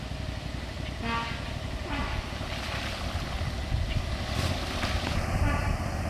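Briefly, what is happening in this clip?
Trombone notes played a few hundred yards away.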